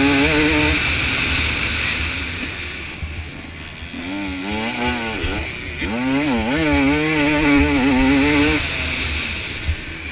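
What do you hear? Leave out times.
Dirt bike engine heard from an on-board camera.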